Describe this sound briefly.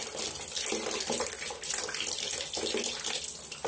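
Water running steadily into a plastic tub, with small splashes from a white domestic duck bathing and dipping its bill in it.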